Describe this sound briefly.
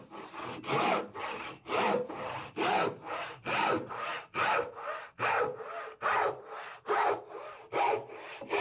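Handmade Chinese frame saw ripping a board along the grain.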